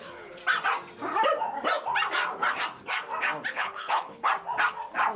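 Dogs barking over and over, about three short barks a second.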